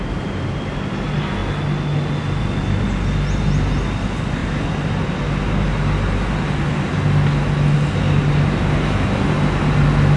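Steady city ambience heard from a rooftop: a low engine hum from distant traffic that swells and fades, with a faint steady high whine above it.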